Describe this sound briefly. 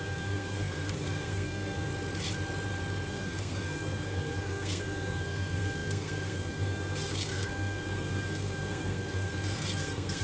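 Laser engraving machine running.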